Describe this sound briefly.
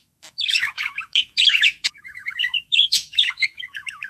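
A budgerigar chattering and warbling nonstop: a fast, uneven stream of short chirps mixed with sharp clicks, with only brief pauses.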